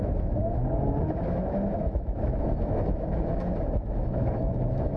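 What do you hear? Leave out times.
Rally car engine heard from inside the cabin at speed, rising and falling in pitch as it revs up through the gears and drops back.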